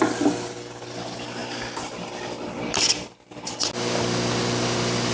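Steady low hum of aquarium pumps with a soft fizz of fine air bubbles from a wooden air stone in the tank water. A sharp click comes about two and a half seconds in, then a brief dropout, after which the fizz goes on steadily.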